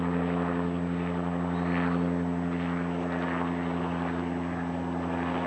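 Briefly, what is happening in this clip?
Light single-rotor helicopter flying low overhead.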